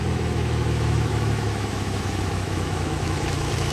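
Single-engine floatplane touching down on a river and skimming along on its floats, its propeller engine running steadily at a low drone over a rush of water spray.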